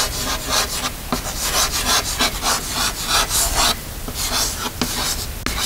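Chalk writing on a blackboard: a quick run of short scratchy strokes, with a couple of sharp taps as the chalk strikes the board.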